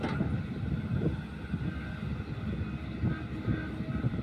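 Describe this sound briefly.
Caterpillar E120B hydraulic excavator's diesel engine running steadily under load as it digs and swings bucket loads of soil into a dump truck.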